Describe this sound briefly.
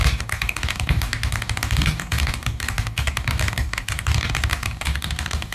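Fast, steady typing on a stock Fuhlen H75S gasket-mount mechanical keyboard kit with a polycarbonate plate, full foam and Fuhlen Yellow Pro switches.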